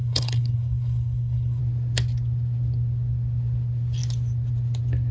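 A few faint, sharp little clicks of a tiny screwdriver prying at a plastic limiter cap on a Zama carburetor's adjustment screw, the sharpest about two seconds in, over a steady low hum.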